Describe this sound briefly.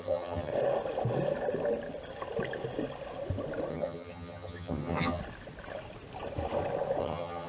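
Muffled underwater water noise heard through a camera's waterproof housing, swelling and fading unevenly, with two sharp knocks against the housing.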